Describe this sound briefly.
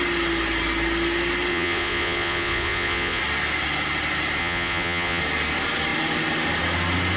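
BMW E46 323i's 2.5-litre straight-six engine running while being revved.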